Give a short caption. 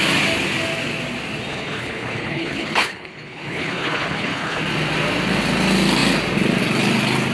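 Road traffic running steadily in the background.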